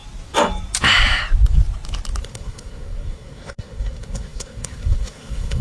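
A person crunching and chewing hard candy: a couple of short bursts near the start, then a run of small crisp crackles.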